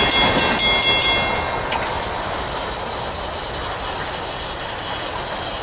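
Railroad grade-crossing bell ringing rapidly, about three to four strikes a second, over the rumble of a departing freight train, then stopping about a second in as the train clears and the gates start to rise. The receding train's steady noise carries on more quietly.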